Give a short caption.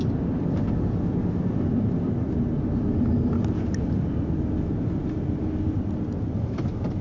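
Inside the cab of a Renault Trucks T 460 tractor on the move: the steady hum of its diesel engine mixed with road noise.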